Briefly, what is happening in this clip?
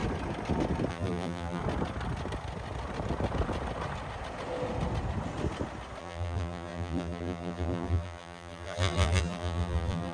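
1951 John Deere Model A tractor's two-cylinder engine running with an even, rapid firing beat while the tractor drives at low speed.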